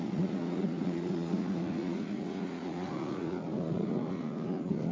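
Underbone motorcycle engines racing on a dirt track, several at once, revving up and easing off as the riders work the throttle through the corners.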